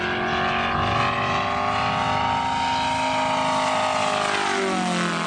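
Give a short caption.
Radial (star) engine of a large radio-controlled model airplane running in flight during aerobatics. Its pitch climbs gently.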